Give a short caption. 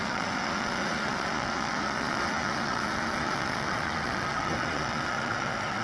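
New Holland TC56 combine harvester cutting and threshing rye: its engine and threshing machinery run steadily, growing gradually louder as the combine draws closer.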